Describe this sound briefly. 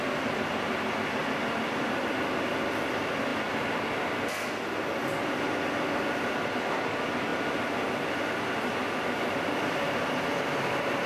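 A diesel engine running steadily, a loud continuous drone with a faint hum that holds one pitch.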